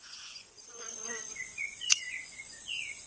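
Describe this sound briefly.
Insects, crickets or similar, trilling steadily in a thin high band, with short higher chirps scattered through it. Several sharp clicks come in.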